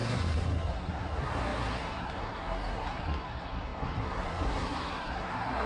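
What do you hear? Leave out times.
A police motorcycle and a string of team support cars carrying bikes on roof racks passing close by one after another, engine and tyre noise swelling and fading with each pass.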